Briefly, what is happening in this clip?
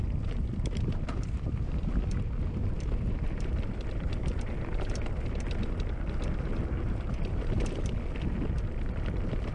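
Wind buffeting the microphone in a steady low rumble while a mountain bike is ridden along a rough trail, with frequent small rattles and knocks from the bike and tyres.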